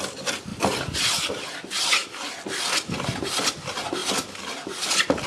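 Metal bench hand plane taking quick, repeated strokes across the face of a softwood board made from 2x4 stock, its blade cutting shavings with a scraping swish, a few strokes a second.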